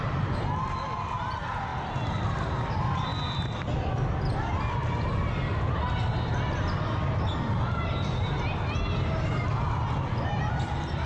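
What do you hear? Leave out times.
Indoor volleyball being played in a large hall: ball hits, with players and spectators calling and shouting over a steady crowd din.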